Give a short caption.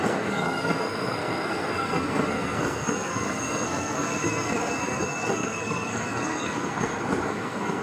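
KRL Commuter Line electric multiple unit passing at close range.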